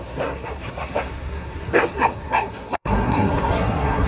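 A dog whining and yipping in a quick run of short, rising-and-falling calls, the excited greeting of a dog that recognises a person it has missed. About three seconds in it cuts off abruptly and a steady rushing noise takes over.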